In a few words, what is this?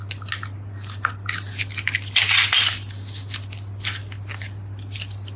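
plastic ball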